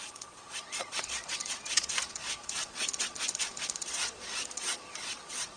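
Oil-paint brush scrubbing across a stretched canvas in short, quick back-and-forth strokes, several a second, a dry scratchy rubbing as light paint is worked in and blended.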